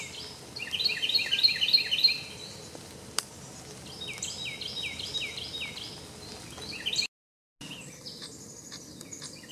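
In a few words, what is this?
songbird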